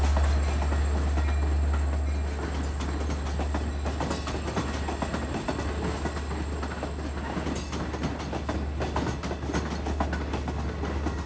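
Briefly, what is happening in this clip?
Long Island Rail Road diesel locomotive and bilevel coaches passing close by, with a loud low engine rumble and the wheels clicking and clattering over rail joints. It fades steadily as the train moves away.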